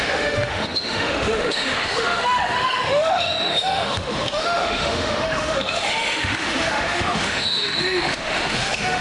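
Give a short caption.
Echoing gym noise of a youth basketball game: indistinct voices of spectators and players with a basketball dribbling on the hardwood floor.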